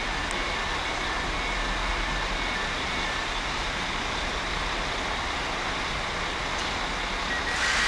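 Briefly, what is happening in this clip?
Railway station background with a steady low rumble of trains.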